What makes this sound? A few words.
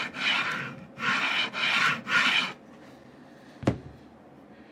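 file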